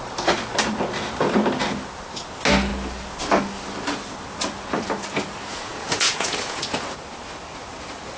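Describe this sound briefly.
Handling of plastic Nissan R32 GTR fuel tanks: scattered light clicks and knocks as a cap and the filler neck are worked off.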